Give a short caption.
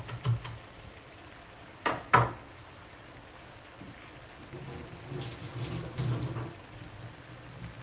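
Cod fillets simmering in a watery tomato and olive-oil broth in a frying pan.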